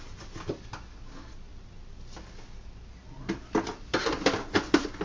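A spoon scraping and scooping borax powder out of its container: a few faint clicks, then a quick run of scratchy scrapes and clicks from about halfway through, over a steady low hum.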